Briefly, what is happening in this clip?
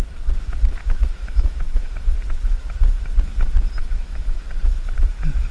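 A runner's steady footfalls on an asphalt road, each stride jolting the body-worn camera, with low wind rumble on the microphone.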